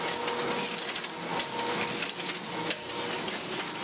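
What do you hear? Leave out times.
Duplo 1060 twin-tower paper collator system running in block mode, feeding sheets with a steady dense clatter of rapid clicks and rattles.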